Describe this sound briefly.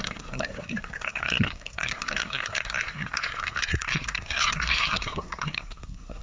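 Underwater camera audio.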